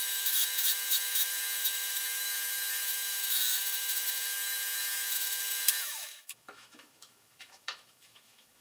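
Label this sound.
belt sander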